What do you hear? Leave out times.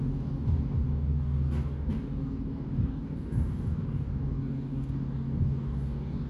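Steady low hum of background noise, with a few faint clicks and taps.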